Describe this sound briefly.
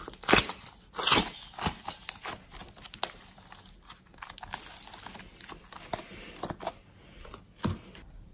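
Soft clay and slime pulled out of plastic trays and handled by hand.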